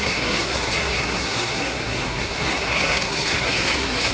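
Steady rush of flowing water, with a faint high whir that swells and fades about once a second.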